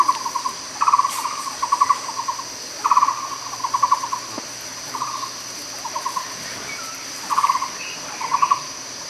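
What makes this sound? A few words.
dog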